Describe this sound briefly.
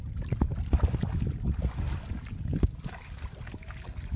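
Shallow river water splashing and trickling around a fine-mesh fishing net as it is hauled and gathered by hand. Wind rumbles on the microphone throughout.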